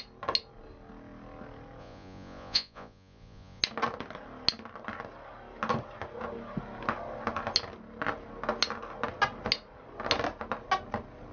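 Two Beyblade spinning tops battling in a plastic stadium, clinking sharply as they hit: a few separate knocks at first, then a quick run of clashes from about three seconds in.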